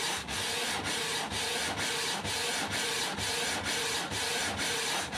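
Canon Pixma E3370 inkjet printer printing: the print head sweeps back and forth in a steady rhythm of short passes with brief regular pauses as the sheet feeds out. It is printing a photo, which is why it goes a little bit slow.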